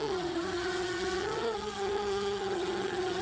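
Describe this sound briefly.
FPV racing quadcopter's four Emax 2280kv brushless motors spinning 5030 props: a steady buzzing whine whose pitch sags, wobbles and climbs back with the throttle changes of the flight.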